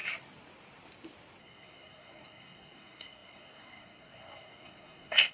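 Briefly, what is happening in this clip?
Hands smearing a wet fenugreek spice paste over a piece of beef in a steel bowl.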